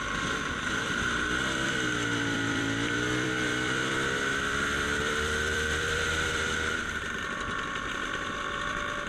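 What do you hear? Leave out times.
Motor scooter engine running on the move.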